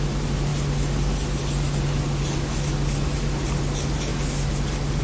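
Graphite pencil sketching on sketchbook paper: faint, short scratching strokes repeated as the paws are drawn.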